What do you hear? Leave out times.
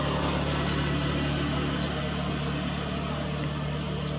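A motor vehicle engine running steadily with a low hum.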